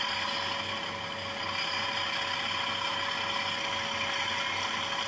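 Bachmann Class 37 model locomotive's DCC sound decoder playing the diesel engine running, a steady, rattly, rhythmic beat from a small onboard speaker, over a constant hum.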